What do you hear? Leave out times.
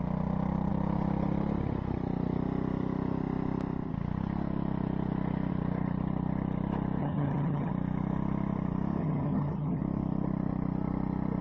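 Earthquake Versa front-tine tiller's 99cc four-stroke Viper engine running under load while its tines churn dry, sandy soil.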